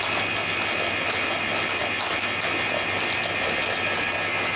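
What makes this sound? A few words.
crinkle toy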